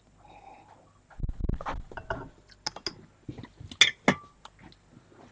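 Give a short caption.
Scattered small clicks and knocks of objects being handled.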